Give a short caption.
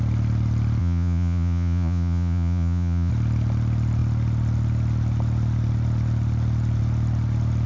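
Exhaust note of a Kawasaki W800 Street's air-cooled parallel-twin engine on its stock exhaust, running steadily while under way.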